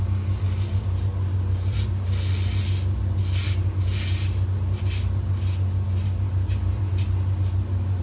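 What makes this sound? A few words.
safety razor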